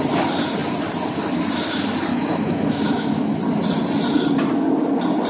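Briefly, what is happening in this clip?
Cowen honey extraction line machinery running steadily.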